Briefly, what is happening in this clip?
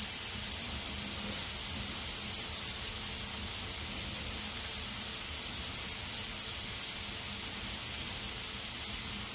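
A steady high-pitched hiss.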